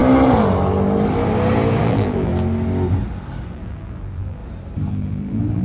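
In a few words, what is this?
car engine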